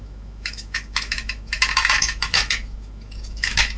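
Small plastic clicks and rattles of an ultrasonic pest repeller's plastic housing and circuit board being handled and worked apart by hand: a run of clicks from about a second in, and another cluster near the end.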